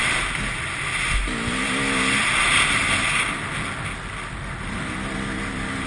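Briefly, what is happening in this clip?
Dirt bike engine heard from the rider's helmet camera, its pitch rising and falling again and again as it accelerates, changes gear and backs off, with wind buffeting the microphone.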